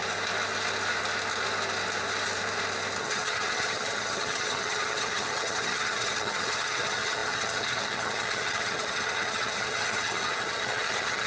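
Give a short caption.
An angle grinder cleaning up the steel of a digger bucket.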